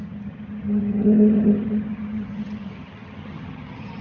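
A Toyota Starlet's hatchback tailgate released and rising on new gas struts, over a steady low hum that swells louder for under a second about a second in.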